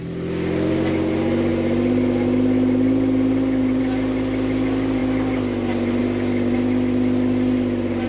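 Recovery vehicle's engine running steadily under load while towing a pickup truck on a line up a slushy snow grade, its pitch dipping slightly about five and a half seconds in.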